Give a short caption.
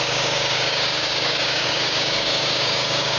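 Pressure washer running steadily, its motor humming under the hiss of the water jet as it rinses soap foam off a car's paint.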